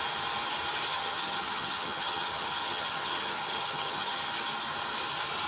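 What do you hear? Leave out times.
A steady, even hiss that holds at one level throughout.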